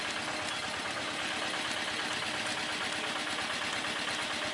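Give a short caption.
Dense traffic-jam din: many vehicle horns honking over idling engines and the voices of a crowd.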